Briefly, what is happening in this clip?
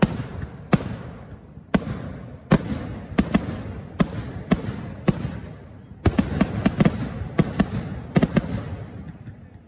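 Temple-festival fireworks (vedikettu).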